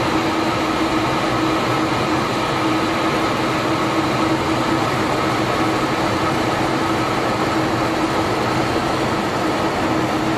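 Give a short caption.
Steady jet engine and airflow noise inside a MiG-31 interceptor's cockpit, with a constant hum and a fainter higher tone running through it.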